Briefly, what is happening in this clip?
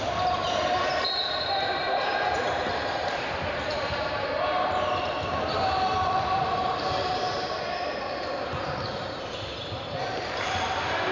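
Basketball gym sound: indistinct chatter from players, benches and spectators echoing in a large hall, with a basketball bouncing on the hardwood floor.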